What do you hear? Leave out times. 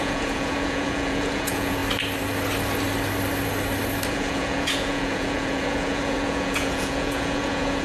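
Close-miked eating of a large cooked abalone: scattered wet chewing and mouth clicks over a steady electrical hum and hiss.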